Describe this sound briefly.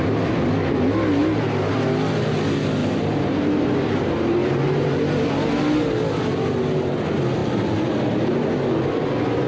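Several dirt-track race cars' engines running hard around a dirt oval, loud and continuous, their pitch rising and falling as the cars accelerate down the straights and lift for the turns.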